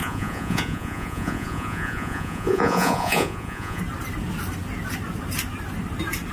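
A metal spoon or spatula stirring food in a cooking pan, with scattered light clicks and scrapes against the pan. About two and a half seconds in comes a louder clatter of metal on metal with a brief ring.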